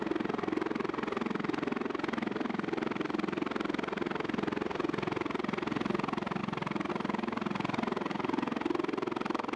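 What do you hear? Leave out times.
Agusta-Bell 412 rescue helicopter hovering close by, its rotors and turbines running steadily with a rapid, even rotor beat.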